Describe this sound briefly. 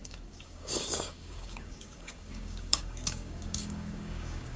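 Close-up eating sounds of a person chewing and slurping soft instant noodles, with short clicks of a metal fork against the plate and a few louder slurps.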